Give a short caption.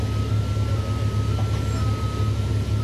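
Cummins ISL9 diesel engine of a 2011 NABI 416.15 transit bus, heard from inside the cabin, running steadily.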